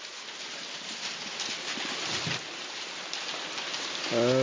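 Steady rain falling, with many single drops heard as small ticks. A person's voice sounds briefly near the end.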